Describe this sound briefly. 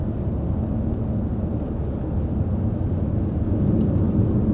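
Steady road and engine noise heard inside a moving car's cabin.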